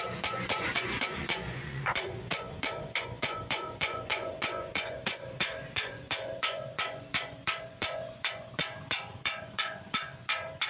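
Hammer striking metal in a fast, even rhythm, about three or four ringing blows a second, with one short pause about one and a half seconds in.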